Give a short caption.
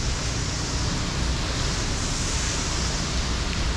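Hurricane Ian's heavy rain and gusting wind: a steady rush of rain that swells several times as the gusts strengthen, over a low rumble.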